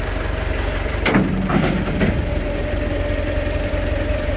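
Old telehandler's engine running steadily after starting, kept going by a cheap aftermarket fuel pump fitted because the original pump was weak. A steady whine rides over the engine, and a few short clunks come about a second and two seconds in.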